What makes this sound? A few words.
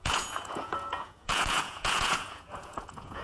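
carbine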